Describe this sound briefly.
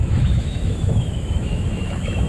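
Wind and water noise around a kayak: an uneven low rumble on the microphone and water lapping at the hull. Faint, short high-pitched chirps come and go throughout.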